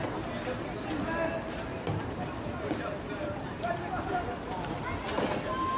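Indistinct voices of people talking at a distance, with a steady low rumble and a few sharp knocks.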